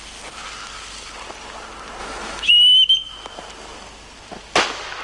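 A signal whistle blown once, a short steady high-pitched blast of about half a second, calling for the clay targets to be thrown. About two seconds later comes a single shotgun shot.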